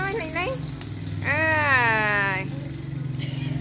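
A child's high voice calling out in short sliding sounds, then one long drawn-out sliding call in the middle, over a steady low hum.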